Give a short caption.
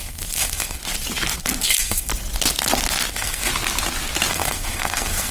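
Dyed gym chalk blocks being snapped and crushed by hand: dry, crumbly crunches and sharp crackles coming irregularly throughout, with a few louder snaps as pieces break apart.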